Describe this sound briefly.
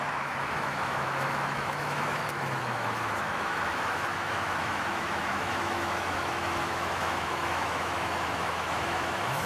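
Car engines running steadily under a continuous rushing noise.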